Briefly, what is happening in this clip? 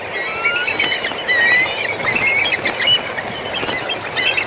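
A large flock of flamingos calling, with many short honking and gabbling calls overlapping over a steady background hiss.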